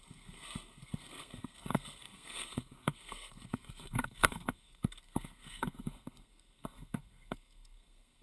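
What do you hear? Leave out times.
Skis or board sliding and scraping over packed snow while riding downhill, in uneven bursts of scraping and carving.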